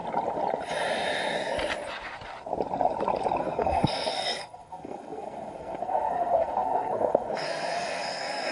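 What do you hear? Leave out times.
Scuba diver breathing through a regulator underwater.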